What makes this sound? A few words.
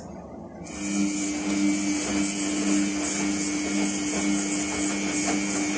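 machine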